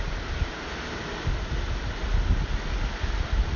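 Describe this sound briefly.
Raw potato being grated on a steel box grater standing on a steel plate: repeated rubbing strokes with low, uneven rumbling.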